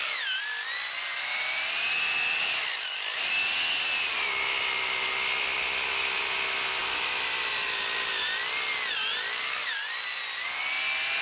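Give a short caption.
Power drill boring into a concrete wall footing, its motor whine wavering in pitch under load.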